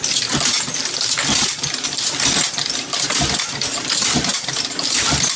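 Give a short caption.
Automatic brass-processing machine (Camdex) cycling, with a rapid run of metallic clicks and clinks as brass cases are fed, probed, deprimed and sized. The sound grows louder and fuller.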